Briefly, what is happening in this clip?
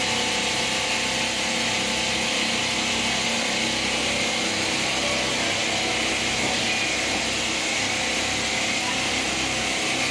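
Marble-cutting and edge-grinding machines running steadily on wet stone.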